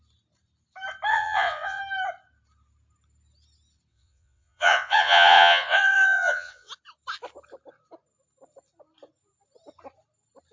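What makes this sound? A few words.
rooster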